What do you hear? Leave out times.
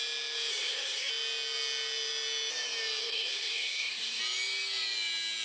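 Angle grinder cutting at an angle into the steel inner bearing race left on a front wheel hub, to weaken the race so it can be knocked off.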